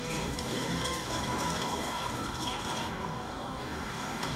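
Sugar water poured through a plastic funnel into a glass gallon jug, a steady splashing fill that stops about three seconds in. A few light knocks near the end.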